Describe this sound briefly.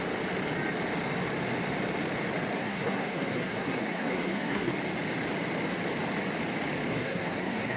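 Racing go-kart engines running together on a track.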